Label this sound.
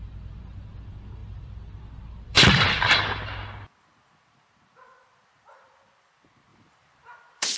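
rifle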